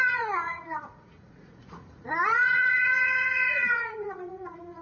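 Grey cat yowling at a hand reaching toward it: a long drawn-out call that dies away about a second in, then a second, louder one about two seconds in that slowly falls in pitch and tails off near the end.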